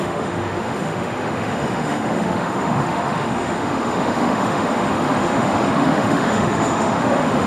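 Alstom Citadis trams at a street stop: one pulls away close by while another approaches, their running noise growing steadily louder. People talk on the platform.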